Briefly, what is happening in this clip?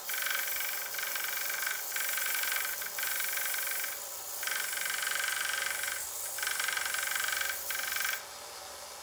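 Small benchtop belt sander running.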